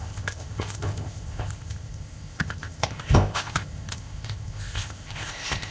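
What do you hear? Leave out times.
Pages of a sticker book being leafed through by hand.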